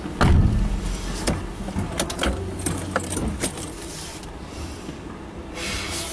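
A car door slamming shut about half a second in, then keys jangling and clicking several times inside the car, and a brief rushing noise near the end.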